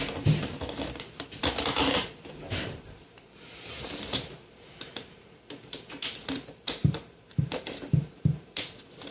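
Plastic handling noise from a corrugated flexible P-trap tube and a white plastic slip nut being worked along it by hand: irregular clicks, rattles and short rustles, with a cluster of clicks near the start and a string of sharp clicks in the second half.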